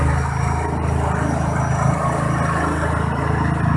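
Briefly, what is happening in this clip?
Small single-cylinder petrol engine running steadily, driving an organic-waste chopper as vegetable waste is fed in and shredded.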